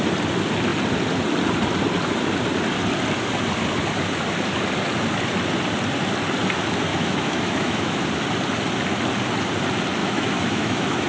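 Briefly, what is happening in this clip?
Shallow river water running steadily over rocks.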